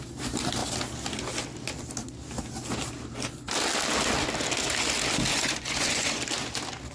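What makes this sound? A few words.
packing paper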